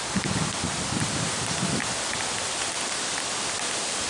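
Soft footsteps on a concrete path, three steps about 0.7 s apart, with a few faint high ticks over a steady outdoor hiss.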